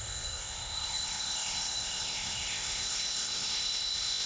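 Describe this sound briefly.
Strasburg Rail Road steam locomotive working slowly under heavy smoke.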